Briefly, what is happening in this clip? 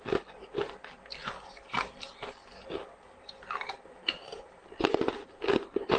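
Close-miked crunchy chewing.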